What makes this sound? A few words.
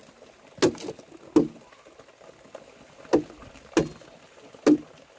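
wood knocking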